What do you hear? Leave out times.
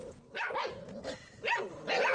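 Six-week-old Irish Water Spaniel puppy barks at play.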